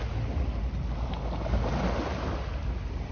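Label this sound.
waves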